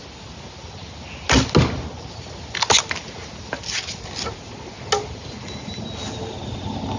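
A traditional bow shot: a sharp snap of the string on release, then the arrow striking the target about a quarter second later. A few lighter clicks and taps follow as the next arrow is handled and nocked.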